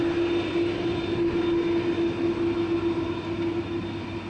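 Jet engines of an Airbus A300-600ST Beluga, its two GE CF6-80C2 turbofans running at low taxi power: a steady rumbling noise with a held engine tone over it.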